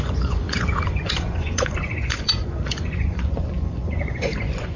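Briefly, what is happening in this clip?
Close-up mouth sounds of someone chewing soft pasta: wet clicks and lip smacks.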